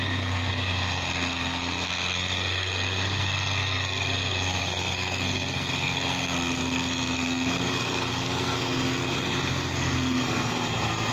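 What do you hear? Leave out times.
Belarus 510 tractor's four-cylinder diesel engine running steadily and hard under heavy load, hauling a heavily loaded sugarcane trolley.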